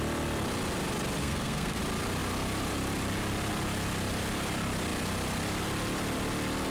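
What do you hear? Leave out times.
Racing lawn mower's small engine running steadily at close range.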